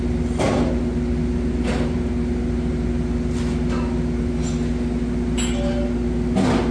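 A steady machine hum with a low rumble, broken by two sharp knocks about six seconds apart.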